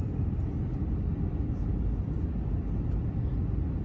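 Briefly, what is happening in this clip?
Steady airliner cabin noise beside the wing of a descending Airbus A319: a deep, even rumble of engine and airflow.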